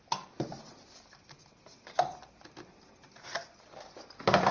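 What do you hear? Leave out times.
Scattered light knocks and clicks as a clothes iron and hand tools are handled and set down on a wooden workbench.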